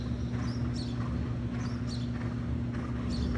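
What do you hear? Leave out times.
Horse cantering on sand arena footing.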